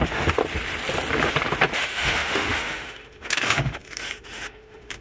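Paper and plastic crinkling and rustling as a gift bag is packed with tissue paper: dense crinkling for about three seconds, a shorter burst about three and a half seconds in, then only light scattered rustles.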